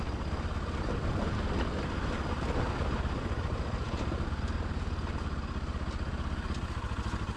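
Bajaj Pulsar motorcycle's single-cylinder engine running steadily as the bike rides along a rough dirt track, heard from on the bike.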